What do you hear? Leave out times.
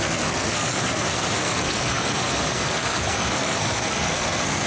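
Creek water rushing and splashing over rocks in a small cascade, heard close up as a loud, steady rush.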